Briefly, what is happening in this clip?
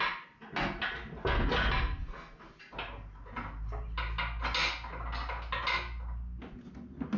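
Irregular clanks, knocks and scrapes of heavy steel parts being handled and fitted: a rear bumper and swing-out tire carrier going onto a Jeep.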